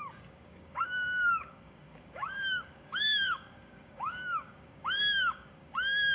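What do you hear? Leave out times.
Kitten mewing over and over.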